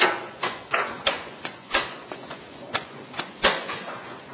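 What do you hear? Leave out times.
Wooden chess pieces being set down and knocked quickly on a board.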